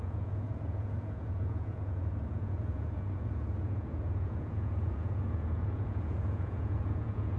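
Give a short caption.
Steady low diesel rumble of GE B23-7 locomotives hauling a freight train, with the noise of the cars rolling on the rails.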